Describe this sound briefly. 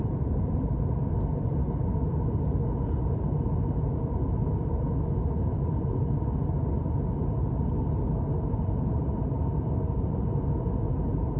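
Steady low rumble inside a Boeing 737-900ER airliner cabin: its CFM56-7B jet engines and the airflow over the fuselage, heard from a window seat over the wing during the descent to land.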